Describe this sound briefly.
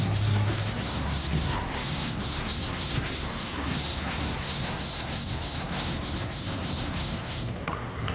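Yellow chalkboard duster being rubbed back and forth over a chalkboard to wipe off chalk writing.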